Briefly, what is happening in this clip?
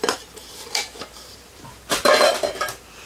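A glass perfume bottle with a metal cap being handled: a few sharp clicks and clinks.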